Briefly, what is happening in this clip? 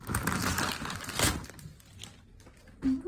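Gift-wrapping paper crinkling and rustling as it is pulled off a boxed present.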